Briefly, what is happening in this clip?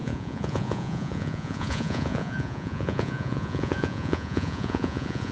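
Trials motorcycle engines running at low revs with short throttle blips, with knocks and clatter from tyres and gravel as a bike is hopped and balanced.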